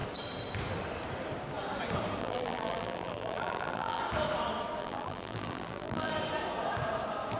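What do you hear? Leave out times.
Basketball bouncing on a wooden gym floor during a game, with short high-pitched sneaker squeaks and players' voices calling out, echoing in a large sports hall.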